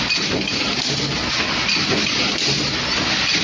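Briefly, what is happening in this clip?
Steady din of a hot nut forging press line running, with a constant clatter of metal parts over the machinery.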